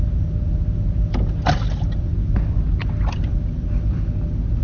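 Steady low motor drone, with a few short light knocks and clicks in the first half.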